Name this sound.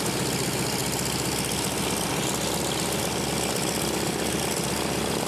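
aircraft engine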